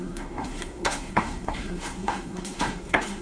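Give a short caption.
Wooden spatula stirring gram dal and urad dal frying in oil in a nonstick pan: scattered, irregular sharp clicks and taps over a faint sizzle.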